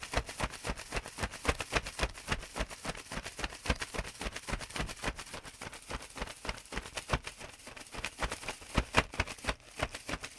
Sound effects > Animals
WINGMisc-CU Bat Wings, Flapping Nicholas Judy TDC
Bat wings flapping. Simulated by me using an umbrella to flap open and close rapidly.
bat, foley, simulation, wings